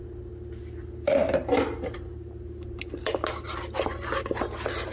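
Metal spoon stirring chicken drumsticks and a flour-and-water slurry in a crock pot, clinking and scraping against the pot in a run of short clicks from about three seconds in, after a single louder knock a little over a second in.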